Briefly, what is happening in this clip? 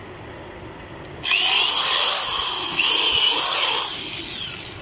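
Corded electric drill boring holes in MDF board.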